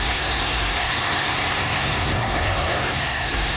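Water sizzling in a very hot metal saucepan, a loud, even hiss. The pan is hot enough for the Leidenfrost effect, with the water held up on its own vapour.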